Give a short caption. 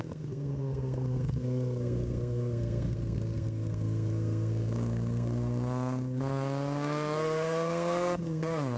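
1959 Triumph TR3A's four-cylinder engine heard from the open cockpit, driven hard on a sprint run. The revs climb, hold and drop several times as the car accelerates, lifts off and changes gear.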